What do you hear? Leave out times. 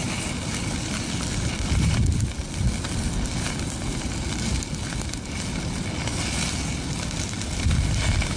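Steak sizzling and crackling as it fries in a pan on a gas camping stove, with a few low rumbles.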